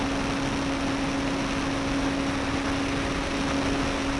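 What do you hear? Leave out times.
E-flite Apprentice RC trainer's electric motor and propeller running steadily in flight, heard through a camera mounted on the plane, with wind rushing over the microphone. The hum holds a steady pitch.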